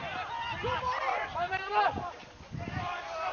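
Men's voices shouting across a rugby pitch around a ruck, several calls overlapping, with a short lull in the middle.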